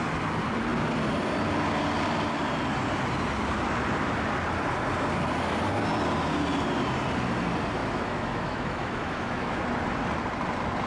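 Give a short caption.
Steady rumble of engines and road traffic for most of the stretch.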